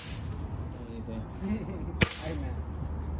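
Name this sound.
air rifle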